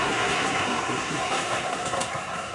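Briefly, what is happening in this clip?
An electric train pulling away with its motor whine rising in pitch.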